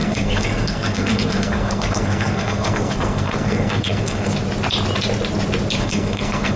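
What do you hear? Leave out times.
Close-up mouth sounds of a person eating soft Indian food (paneer curry and naan) by hand: chewing with many scattered short, wet clicks and smacks. A faint steady low hum sits underneath.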